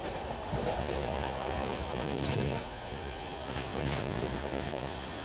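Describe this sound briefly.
Express passenger train running along the line, its wheels clattering over the rails.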